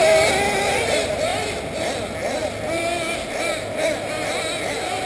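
Several 1/8-scale nitro RC buggy engines running at high revs, their whine sliding up and down in pitch as the cars speed up and slow for corners.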